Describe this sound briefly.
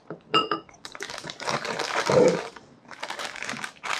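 Plastic snack wrapper crinkling and crackling as it is handled, in short runs with brief pauses.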